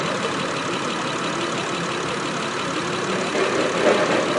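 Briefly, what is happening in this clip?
2007 Saturn Vue's 3.5-litre V6 idling steadily.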